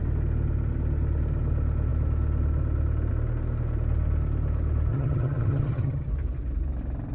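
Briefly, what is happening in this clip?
Land Rover engine running at steady low revs in low-range gear with the differential locked, heard from inside the cab as the vehicle crawls along on its own over soft ground.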